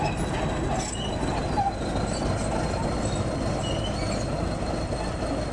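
Crawler bulldozer working at close range: its diesel engine runs steadily while the steel tracks clank and squeal over brick rubble, with a thin, steady high squeal on top.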